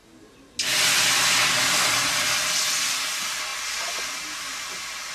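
Liquid poured from a clay jug into a hot wok, setting off a sudden loud sizzling hiss about half a second in that slowly dies down. A single small knock comes just before it.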